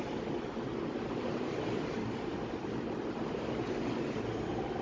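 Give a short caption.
R160B subway train running along the platform with a steady loud rumble of wheels on rail, slowing to a stop.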